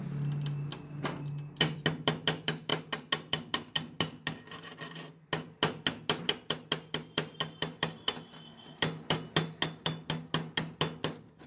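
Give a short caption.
A hammer rapping quickly on a freshly stick-welded thin steel square tube joint, chipping the slag off the weld.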